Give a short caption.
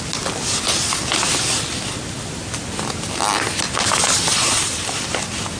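A strip of paper being folded and creased by hand: faint crinkles and small clicks.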